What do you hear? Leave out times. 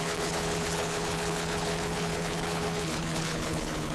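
Suzuki Shogun four-stroke motorcycle engine running hard at high revs on a top-speed run.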